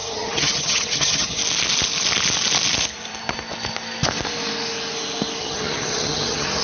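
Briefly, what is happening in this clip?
Vacuum cleaner running with a steady motor whine while its hose nozzle sucks up a pile of sequins, beads and small crunchy bits, which crackle and click as they go up the hose.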